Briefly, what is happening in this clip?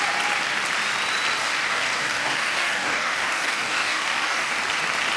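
Audience applauding steadily, with a few faint voices among the clapping.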